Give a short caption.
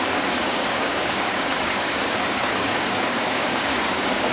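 Steady, unbroken rush of running or falling water, like a small waterfall.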